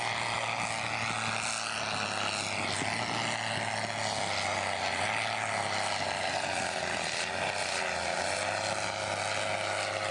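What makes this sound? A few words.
tractor engine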